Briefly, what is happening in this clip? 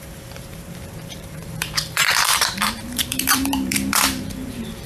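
Paper rustling and crinkling as rolled paper tubes are handled, with clear adhesive tape torn off in short rips. The noises come in scattered bursts.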